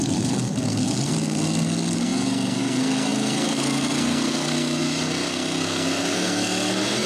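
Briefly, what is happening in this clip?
Pro Mod pulling tractor's engine revving hard while hooked to the pulling sled.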